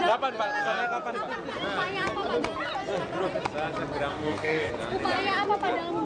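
Several people talking at once over one another in a crowded press huddle, with a few faint clicks and knocks among the voices.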